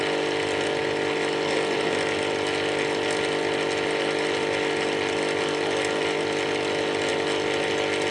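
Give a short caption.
Aquarium air pump running with a steady buzzing hum over a hiss.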